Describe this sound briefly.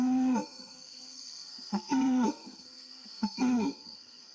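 Orangutan calling.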